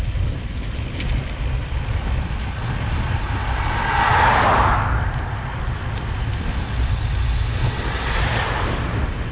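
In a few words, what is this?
car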